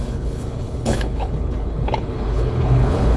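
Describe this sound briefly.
Steady low rumble inside a car's cabin, with a few light clicks.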